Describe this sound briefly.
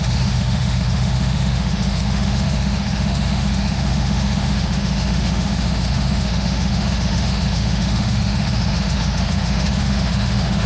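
Air-cooled Volkswagen-style flat-four engine on a test stand, idling steadily.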